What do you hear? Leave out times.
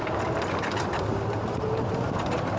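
1993 Club Car DS golf cart driving along a paved path: a steady running noise with scattered knocks and rattles, and a whine that slowly rises in pitch as the cart gathers speed.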